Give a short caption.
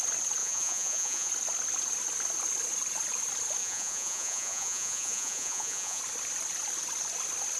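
Rainforest ambience: a steady high-pitched insect drone over a soft, even hiss.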